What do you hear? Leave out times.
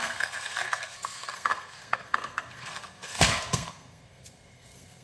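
Kitchen handling.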